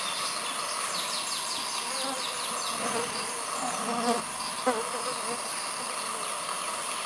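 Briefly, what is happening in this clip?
Steady buzzing of flying insects.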